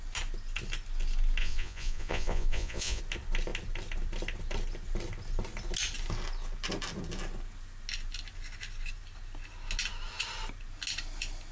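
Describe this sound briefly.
Small screwdriver driving screws into a plastic hot-air-gun cradle: irregular clicks, taps and scrapes of metal on plastic as the screws are turned and the part is handled. A steady low hum sits underneath.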